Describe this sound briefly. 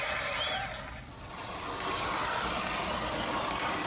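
Small model train locomotive running along the track: a steady electric motor whir with wheel noise.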